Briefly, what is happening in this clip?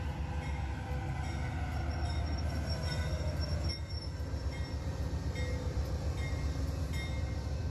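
Amtrak GE P42DC diesel locomotive blowing its horn in the grade-crossing pattern: long, long, short, long. After the horn stops, the engine and the train's running noise rumble louder and louder as the passenger train rolls in close past.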